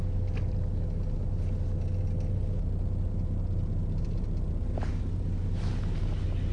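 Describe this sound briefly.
Fishing boat's engine running at a steady low drone, with a few light clicks from the angler's handling of the tackle.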